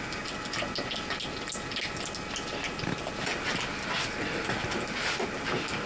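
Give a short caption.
A cat eating wet food from a bowl: faint, quick, irregular chewing and smacking clicks.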